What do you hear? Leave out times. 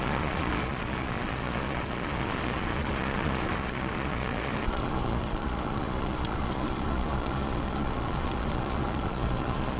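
Steady rumbling noise of wind and a vehicle with no voices.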